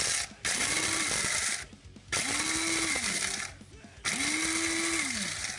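Electric blade coffee grinder pulsed in four short bursts, grinding whole coffee beans to a coarse grind. In each burst the motor's whine rises as it spins up and sinks as the lid button is let go.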